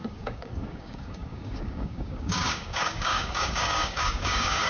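Boat motor running under way as a steady low rumble; about two and a half seconds in, a loud fluttering rush of wind and water noise sets in, in quick uneven pulses.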